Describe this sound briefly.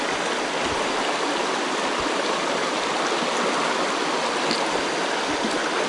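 Jungle river rushing steadily, a full, even water noise.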